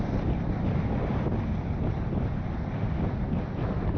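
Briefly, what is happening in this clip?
Husqvarna FE 350's single-cylinder four-stroke engine running continuously as the enduro bike is ridden along a dirt trail, its note swelling and easing with the throttle, with wind buffeting the microphone.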